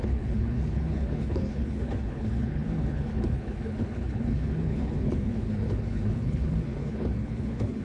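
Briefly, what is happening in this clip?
Inside a car's cabin while driving.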